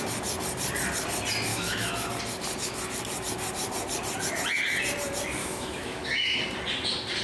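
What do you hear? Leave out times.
A garlic clove rubbed back and forth on a wet sharpening stone, a steady rhythmic scraping as the clove is ground to a paste. A few short chirps come through.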